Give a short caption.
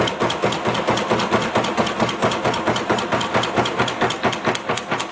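Erco forming and flanging machine running.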